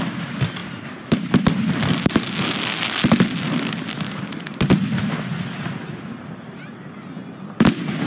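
Aerial firework shells bursting: about half a dozen sharp bangs at uneven intervals, the loudest near the end, over a hissing crackle from the burning stars.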